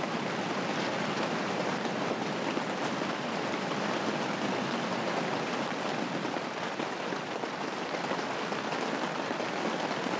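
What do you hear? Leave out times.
Steady spring rain falling on the fabric of a camping shelter, an even, unbroken patter.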